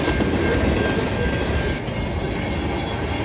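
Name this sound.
freight train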